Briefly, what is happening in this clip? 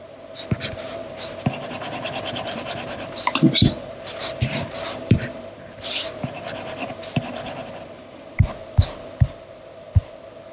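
Stylus tip on an iPad's glass screen: a few sharp taps.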